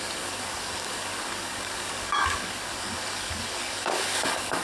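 Cabbage, peas and chopped green onions frying in a metal pot, cooking uncovered on a fairly high flame and stirred with a wooden spatula: a soft steady sizzle. A louder clank about halfway, and a few quick knocks of the spatula against the pot near the end.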